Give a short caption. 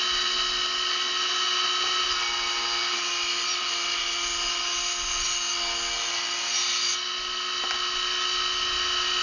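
Table saw running with a steady whine as weathered boards are ripped along the fence.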